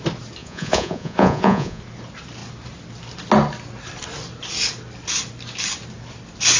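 Aerosol spray paint can giving four short squirts, each a brief hiss, in the second half. A few sharp knocks come before them, the loudest about halfway through.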